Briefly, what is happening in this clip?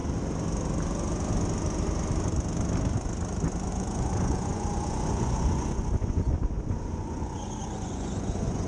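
Racing kart's motor running under race load, its pitch rising and falling again and again as the kart speeds up and slows, over constant tyre and track noise.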